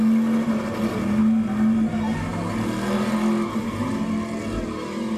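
Film car-chase soundtrack played through home theater speakers: a muscle car's engine running hard at a steady, slightly wavering pitch, with other traffic noise around it.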